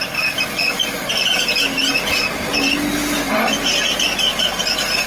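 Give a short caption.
Heavy construction machinery working: diesel engines running.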